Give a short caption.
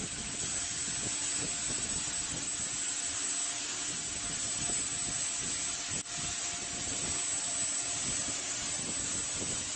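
CNC milling machine with its spindle running at high speed, cutting metal: a steady, loud hiss and whine with a thin high tone held throughout.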